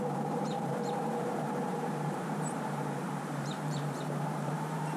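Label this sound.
bird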